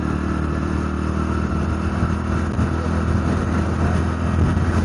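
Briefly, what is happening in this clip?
Motorcycle engine running steadily while cruising at road speed, with a constant rush of wind and road noise.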